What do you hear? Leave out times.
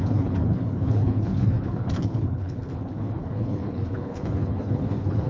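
Volkswagen Gol G3 heard from inside the cabin while lapping a race track.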